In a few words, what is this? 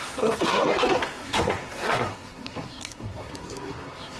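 laughter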